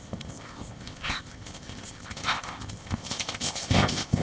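A dog's paws and other footfalls crunching on packed snow in a quick run of strokes, getting louder near the end.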